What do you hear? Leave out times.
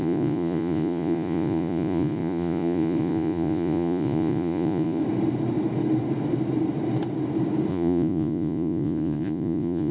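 Jet airliner cabin noise in flight: the engines and rushing air as a steady low drone with a hiss above it.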